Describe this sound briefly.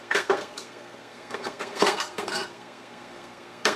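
Metal kitchen utensils clattering and clinking in several irregular bursts as someone rummages through them for a measuring cup.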